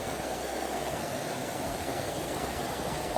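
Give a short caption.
Steady rushing of water flowing in a stream, with rain falling.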